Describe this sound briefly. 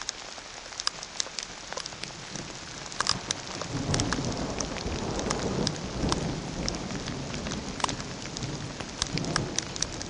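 Steady rain falling in woods, with many close, sharp drop ticks.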